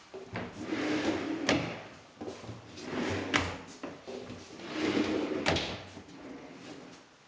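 Wooden closet doors being opened by hand: three rubbing, sliding strokes of about a second each, each ending in a sharp click.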